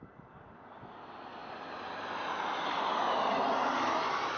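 Distant roar of a Falcon 9 v1.1 rocket's nine Merlin 1D first-stage engines reaching the ground during ascent, swelling steadily to its loudest about three to four seconds in.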